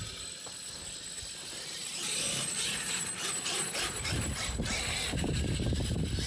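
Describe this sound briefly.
Traxxas X-Maxx RC monster truck's brushless electric drive whining and its tyres churning through snow, swelling and fading as the truck speeds around.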